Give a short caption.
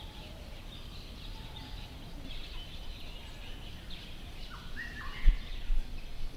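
Tropical forest ambience: a dense high chirping chorus with scattered bird calls, some short sweeping notes and a held whistle-like note.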